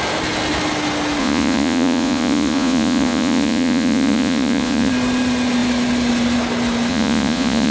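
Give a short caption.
Kawasaki Ninja ZX-6R 636's inline-four engine slowing down after a quarter-mile drag pass, its pitch falling steadily as the bike sheds speed.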